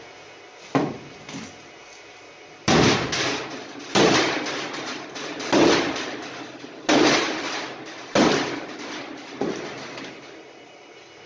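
Hammer blows on the steel body of a Newmac wood stove: two light knocks, then five heavy strikes about a second and a quarter apart, each ringing briefly, and a last lighter one. The warped, separating seam of the firebox is being hammered back into place.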